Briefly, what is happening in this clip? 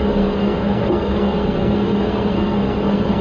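Steady drone of a running shop machine, broken by a few light knocks of wooden strips being handled.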